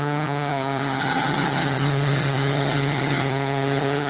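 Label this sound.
power tool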